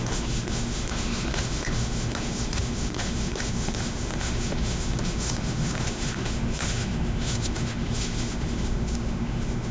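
A hand-held stack of 2018 Panini Classics football trading cards being thumbed through card by card, making irregular soft flicks and ticks, a few a second, that thin out near the end, over a steady low hum.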